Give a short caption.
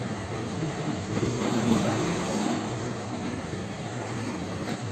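Small sea waves washing against the rocks at the shoreline.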